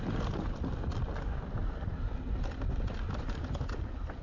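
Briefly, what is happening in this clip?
Mountain bike descending a dirt and gravel trail: wind rumbling on the camera's microphone, with the tyres crunching over the dirt and the bike rattling and clicking over the bumps.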